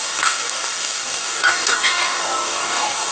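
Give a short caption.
Eggs being cracked into a small steel bowl.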